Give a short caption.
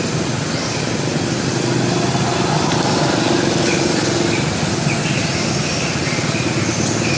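A motor vehicle's engine running steadily.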